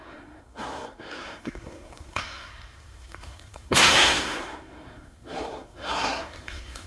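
A weightlifter breathing hard under a heavy barbell during a set of back squats: a series of short, sharp breaths and exhales, the loudest a long hissing exhale about three and a half seconds in.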